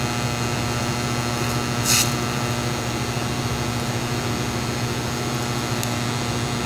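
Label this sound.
TIG welder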